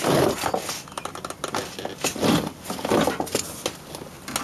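Small metal clicks and scrapes as a key is worked by hand into the keyway on a Delphi V5/V7 AC compressor shaft, ahead of fitting the clutch hub. The clicks come irregularly, several to the second.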